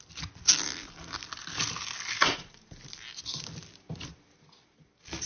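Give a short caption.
Fingers pressing into and kneading fluffy slime topped with foam beads, making dense runs of small crackles and pops.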